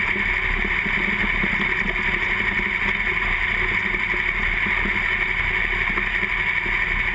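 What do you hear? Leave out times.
Winged dirt-track sprint car's V8 engine heard from a camera mounted on the car.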